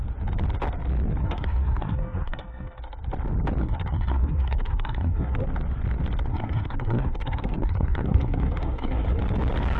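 Wind buffeting the microphone of a camera riding on a mountain bike over a rough, sandy dirt trail, with a steady stream of knocks and rattles from the bumps. It gets louder and busier about three and a half seconds in.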